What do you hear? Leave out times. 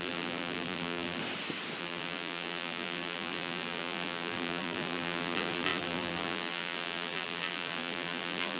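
Ocean surf breaking on a beach: a steady rushing noise that swells and eases with the waves.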